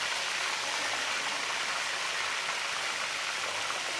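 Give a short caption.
Whole snapper frying in a deep pan of hot oil, a steady sizzle.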